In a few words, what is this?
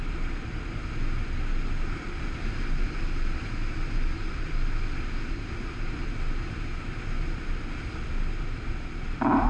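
RC plane motor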